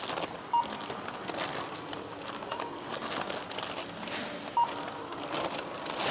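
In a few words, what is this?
barcode scanner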